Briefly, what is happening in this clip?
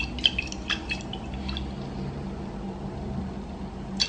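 Kitchen handling at a glass measuring jug: scattered light clinks and taps of a spoon and bottle against the glass, with liquid poured in. A steady low hum runs underneath.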